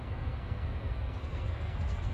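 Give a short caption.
Boeing 747-8F freighter's four GEnx jet engines running as the aircraft moves along the runway, a steady, noisy rumble.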